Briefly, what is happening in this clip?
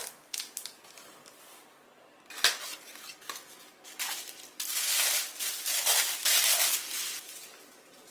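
Cardboard box and crumpled paper packing rustling and crinkling as a parcel is unpacked by hand, in several irregular bursts.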